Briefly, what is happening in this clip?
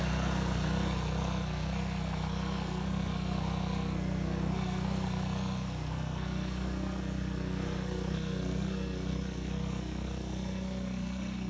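An engine running steadily at a constant speed, with a steady hiss over it.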